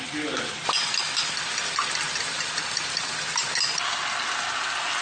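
Chicken and onions in a dashi and soy sauce broth sizzling and simmering in a frying pan as beaten egg is poured over them. A few sharp clicks sound over the steady sizzle.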